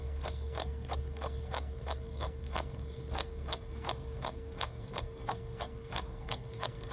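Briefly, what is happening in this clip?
Ferret grinding and clicking its teeth, with its head in the kibble bowl.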